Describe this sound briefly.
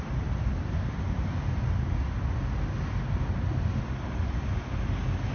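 Sightseeing cruise ship Santa Maria under way: a steady low engine rumble with an even hiss of wind and water against the hull.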